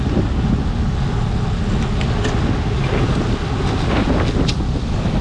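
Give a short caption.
Wind buffeting the microphone of a camera on a moving bicycle, with road traffic going by.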